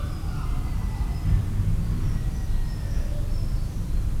Baxtergate, Whitby, UK - inside ... St Ninians Church ... outside ... Whitby ...
inside ... St Ninians Church ... outside ... Whitby ... lavalier mics clipped to sandwich box ... bird calls ... herring gull ... dunnock ... background of voices and traffic ...